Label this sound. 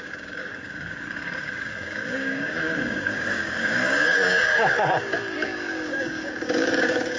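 dirt bike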